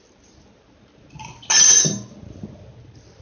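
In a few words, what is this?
mixer grinder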